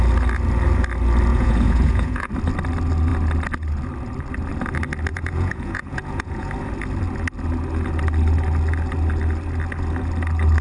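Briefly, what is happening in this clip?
Ultralight weight-shift trike's engine and pusher propeller running as it rolls over grass.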